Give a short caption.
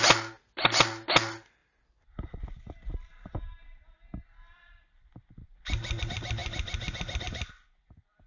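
Airsoft rifle firing rapid full-auto bursts.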